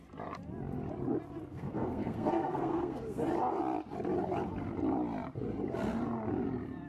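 Several lions snarling and growling at once while squabbling over a zebra kill as they feed: a dense, unbroken tangle of overlapping growls that starts suddenly.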